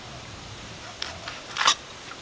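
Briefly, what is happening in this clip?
A cleaver chopping crisp rounds off a peeled banana-tree stem against a stone.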